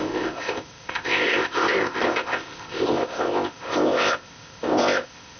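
A run of about ten short, irregular scraping strokes: a thin wooden stick scraping and spreading mixed epoxy, worked from a small plastic cup.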